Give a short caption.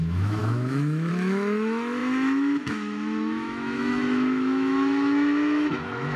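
Supercars accelerating hard away one after another, each engine note climbing through the revs and dropping at the gear changes. First a McLaren Senna's twin-turbo V8.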